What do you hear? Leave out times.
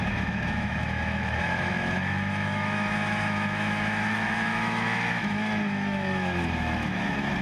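Dirt-track pro stock race car's engine running hard at racing speed.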